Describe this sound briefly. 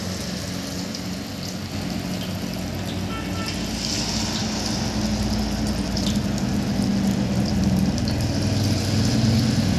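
Spiced vegetable mixture deep-frying in hot oil in a kadai: a steady sizzle and bubbling that swells a few times.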